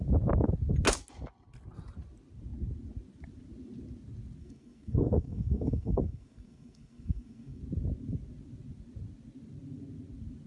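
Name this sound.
pistol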